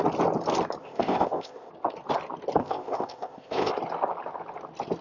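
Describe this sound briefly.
Riding noise from a HAOQI Cheetah full-suspension e-bike on a dirt mountain-bike trail: tyres crunching over the ground with clicks and rattles, coming in uneven surges.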